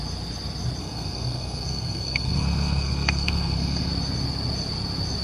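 Steady high-pitched drone of insects, with a few brief faint chirps in the middle and a low rumble underneath that swells from about two seconds in.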